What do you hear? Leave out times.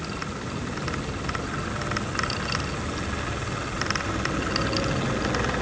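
Model railway locomotive running on the layout.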